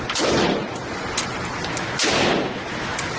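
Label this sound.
rifle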